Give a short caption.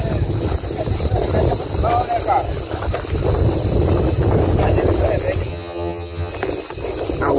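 Open-air pasture sound while riding: wind rumbling on the microphone under a steady, high-pitched insect drone.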